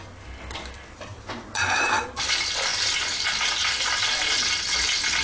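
Ghee melting and sizzling in a hot aluminium pot: quiet at first, then a steady high sizzle from about one and a half seconds in. A brief metallic clatter as the steel ladle is set down in the pot marks its start.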